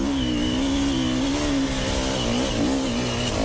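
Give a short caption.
Four-stroke KTM EXC-F dirt bike engine revving hard with an unsteady, surging pitch as it claws up a loose shale hill.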